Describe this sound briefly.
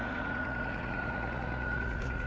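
1981 Volkswagen Rabbit pickup's 1.6-litre IDI turbo diesel idling steadily, with a steady high whine from its VNT15 turbocharger.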